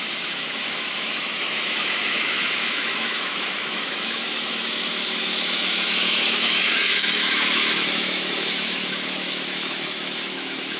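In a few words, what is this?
traffic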